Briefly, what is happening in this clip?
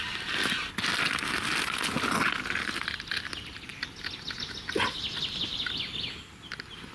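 Feeder rod's reel being cranked as a hooked bream is brought in.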